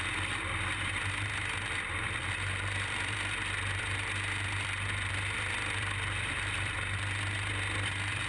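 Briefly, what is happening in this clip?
Quarter midget race car's small engine, heard from on board, running at a steady low speed under caution without revving up or down.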